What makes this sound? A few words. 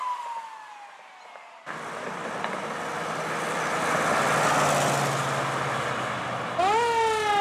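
siren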